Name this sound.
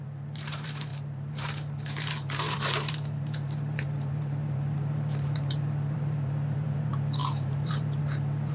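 snack bag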